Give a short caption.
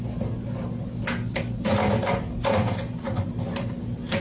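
Quick, irregular clicks and light taps of small switch parts and hand tools being worked, as push-button and selector switches are taken off a control panel door, over a steady low hum.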